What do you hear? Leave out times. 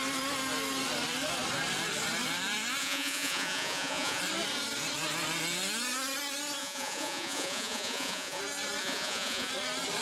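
Several 5th-scale RC trucks' small two-stroke gas engines racing together, their pitches rising and falling over and over as the drivers work the throttles.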